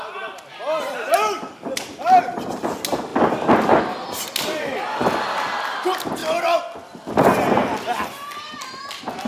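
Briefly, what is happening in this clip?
Pro wrestling match audio: voices calling out, with several heavy thuds and slams of wrestlers hitting the ring mat.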